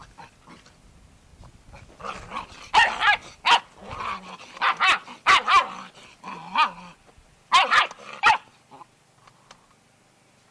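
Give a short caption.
Seven-week-old Gordon Setter puppies barking and growling as they play-fight, in clusters of short, sharp calls.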